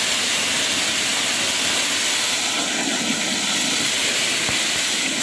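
Garden-hose spray nozzle spraying water into the plastic wash tub of a portable twin-tub washing machine, filling it. It makes a steady hiss that stops abruptly near the end as the nozzle is shut off.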